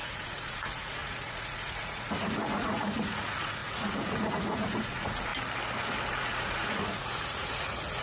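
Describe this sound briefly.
Shrimp spaghetti sizzling in oil and pasta water in a frying pan, with sharp knocks as the pan is tossed.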